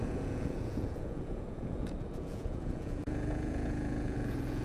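Royal Enfield Himalayan's single-cylinder engine running at cruising speed, with wind rushing over the microphone. The sound drops out for an instant a little over three seconds in.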